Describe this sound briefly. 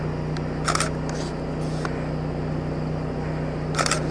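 Car idling, heard from inside the stopped vehicle: a steady low hum, with a few short, sharp clicks scattered through it.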